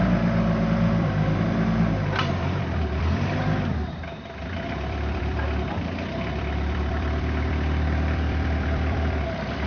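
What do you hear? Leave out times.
TCM 3-ton diesel forklift's engine running as the truck drives, its engine speed changing in steps several times.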